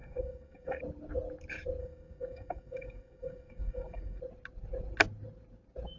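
Railway level-crossing alarm ringing in an even rhythm of about two strokes a second, warning of an approaching train. A sharp click sounds about four and a half seconds in.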